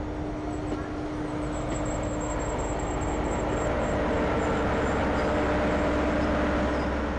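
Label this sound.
diesel train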